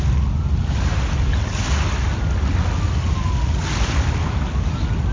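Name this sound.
waves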